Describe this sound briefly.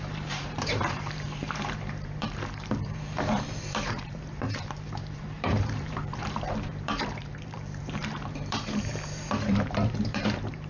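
Wooden spatula stirring beef and peppers in a wok, with many irregular clacks and scrapes against the pan. A steady low hum runs underneath.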